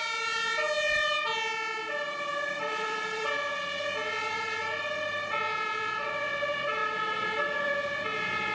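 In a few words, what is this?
fire engine siren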